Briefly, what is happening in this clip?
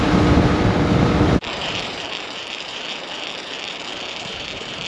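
A fishing boat's engine running steadily under way.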